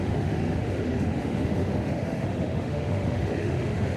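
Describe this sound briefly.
Loaded coal hopper cars of a freight train rolling steadily past close by: a loud, continuous rumble and clatter of steel wheels on the rails.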